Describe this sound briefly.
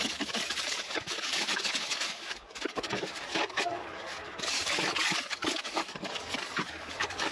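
Weeds and vines being pulled up and crammed into a bin by hand: a rustling and crackling of leaves and stems, broken by scattered sharp snaps and knocks.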